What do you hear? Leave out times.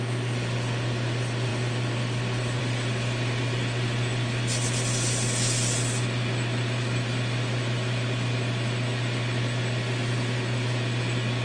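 Atlas 10-inch metal lathe running with a steady low hum while the tool takes a light facing cut on a brass bushing.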